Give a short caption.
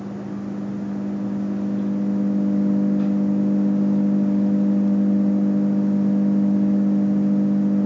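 Soundtrack of a projected video played over the hall's speakers.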